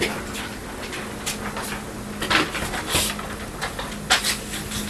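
Pen writing on a book page: a string of short, scratchy strokes of the pen tip across the paper, uneven in rhythm, over a faint steady hum.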